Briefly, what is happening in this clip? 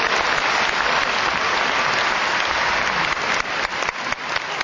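Audience applauding.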